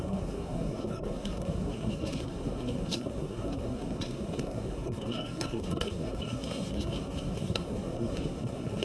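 Light scraping and rustling of construction-paper strips being handled and pressed down onto paper, with a glue stick in use, as scattered small scrapes and clicks over steady low background noise.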